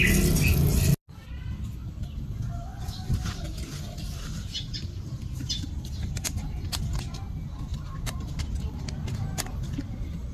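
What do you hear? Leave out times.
A garden hose nozzle sprays a jet of water onto soil and roots in a plastic plant pot.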